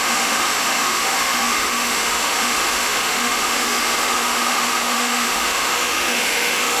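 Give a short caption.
Countertop blender motor running steadily at speed, pureeing strawberries with sugar, lemon juice and a little water.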